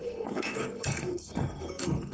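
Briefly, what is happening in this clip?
Metal ladle clinking and knocking against a glass jar and a stainless-steel pot as oily cooked peppers are spooned into the jar. The knocks come in a quick, irregular run, several with a short ring.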